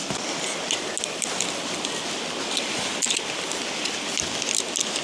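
Tent pole sections clicking and clacking together as the poles are pulled apart and folded. Irregular light clicks, the loudest pair about three seconds in, over a faint steady outdoor background.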